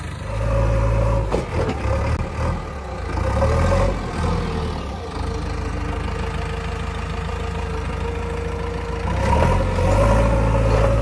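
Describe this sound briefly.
Diesel engine of a JCB 3DX backhoe loader running under load as its front loader bucket lifts and pushes soil, the engine revving up and easing back several times as the bucket works.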